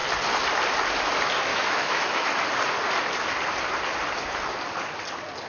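Large audience applauding and laughing, the clapping dying away near the end.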